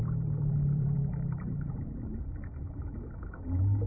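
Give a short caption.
Shallow river water rippling and gurgling over rocks, heard deep and muffled.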